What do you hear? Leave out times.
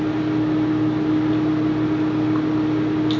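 Microwave oven running while it heats a bowl of oatmeal: a steady hum with fan noise.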